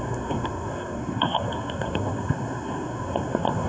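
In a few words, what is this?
clicks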